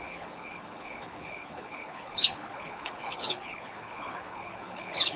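Small birds calling on the ground: one sharp call about two seconds in, a pair a second later, then a quick run of calls, several a second, starting near the end.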